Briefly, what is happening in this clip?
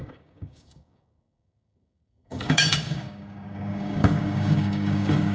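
Steel tyre lever clanking and knocking against a rusty steel wheel rim and the tyre machine's mount head as it is levered under the tyre bead.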